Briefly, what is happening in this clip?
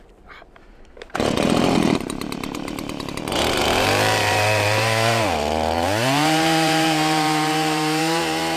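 Stihl two-stroke chainsaw being pull-started: rasping cord pulls.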